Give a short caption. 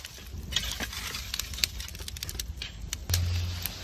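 Charcoal embers in a clay tandoor pit crackling and clinking as a spade is pushed through them to spread the coals, with many small sharp clicks and crunches.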